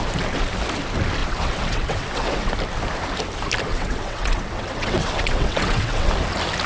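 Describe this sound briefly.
Water rushing and splashing against the hull of a small Melonseed sailing skiff driving through choppy water, with wind buffeting the microphone.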